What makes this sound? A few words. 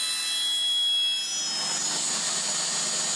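table saw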